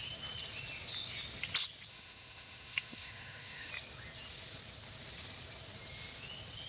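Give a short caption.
Outdoor ambience: birds chirping over a steady high hiss and a low rumble. A few sharp clicks break in.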